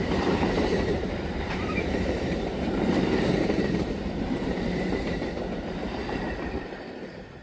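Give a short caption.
Amtrak passenger train passing close at speed. First comes the low drone of its two GE Genesis diesel locomotives, with a run of sharp wheel clicks.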